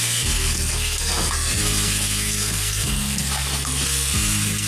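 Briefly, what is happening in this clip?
Sliced onions and garlic paste sizzling in hot oil in a steel karahi, with a spatula stirring and scraping through them as the garlic paste fries.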